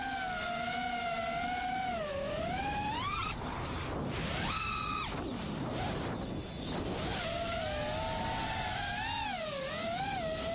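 FPV quadcopter's brushless motors and propellers whining as heard from the camera on the quad, the pitch sliding up and down with the throttle. The pitch jumps sharply a couple of times around three to five seconds in, followed by a stretch of rushing wind noise before the whine settles again.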